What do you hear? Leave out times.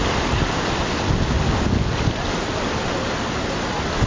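Ocean surf washing in over the shallows in a steady wash, with wind rumbling on the microphone.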